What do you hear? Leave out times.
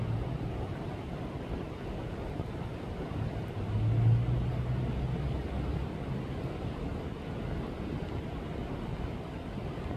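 Swollen floodwater rushing steadily down a concrete drainage channel, heard as a constant noisy rush.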